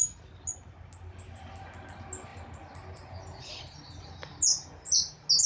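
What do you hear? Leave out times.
A caged songbird singing.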